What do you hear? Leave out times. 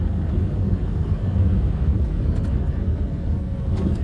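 Car engine and tyre rumble heard inside the cabin while driving over a rough, unpaved dirt road, the engine's pitch rising and falling a few times, with scattered small clicks and rattles.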